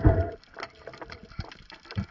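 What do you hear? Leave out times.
Sea water sloshing and splashing against the camera as it moves between underwater and the choppy surface, coming in uneven surges.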